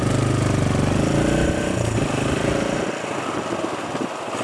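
Motorcycle engine running under way. Its steady note is strong at first, then weakens and gets quieter from about two to three seconds in.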